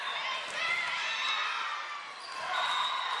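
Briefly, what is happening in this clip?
A volleyball rally on an indoor gym court: sharp slaps of the ball being hit, short squeaks of shoes on the court, and players calling out.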